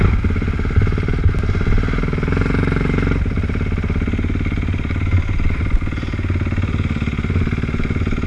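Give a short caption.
Dirt bike engine revving up and falling back again and again while riding a motocross track, heard from a helmet-mounted camera, over a steady low wind rumble on the microphone, with scattered sharp knocks as the bike goes over bumps.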